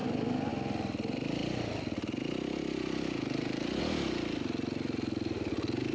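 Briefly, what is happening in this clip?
Enduro dirt bike engine running close to the rider's camera, holding a fairly steady note with a few brief revs.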